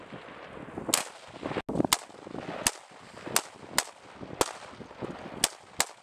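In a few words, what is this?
rifle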